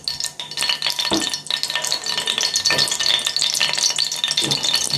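Hot gingelly (sesame) oil sizzling in a steel kadai, a dense crackle of rapid sharp pops with a few louder ones.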